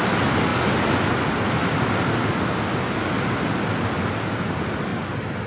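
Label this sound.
surf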